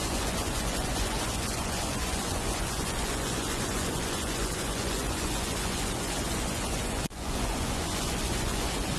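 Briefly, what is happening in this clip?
Water pouring over a low waterfall ledge and crashing into churning white water below, a loud steady rush close to the microphone.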